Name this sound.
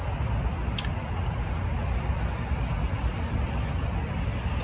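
ambient noise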